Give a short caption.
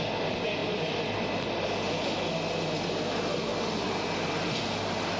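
Fish-tank aeration running: a steady low machine hum under the continuous bubbling and churning of water at ring-shaped air diffusers in large breeding tanks.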